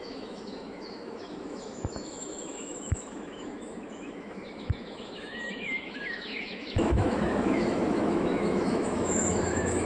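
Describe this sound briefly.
Small birds chirping over a quiet outdoor background, with two sharp clicks.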